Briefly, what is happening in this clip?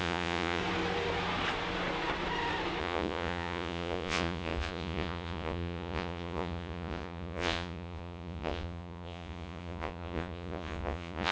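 Small 0-4-0 tank steam locomotive hauling passenger coaches past at low speed.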